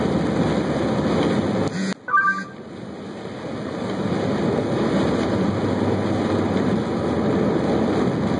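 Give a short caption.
Steady rushing noise of a car driving on a wet road, heard from inside the car: tyres hissing on the soaked pavement.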